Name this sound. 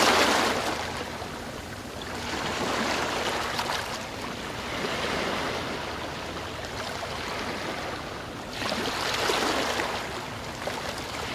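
water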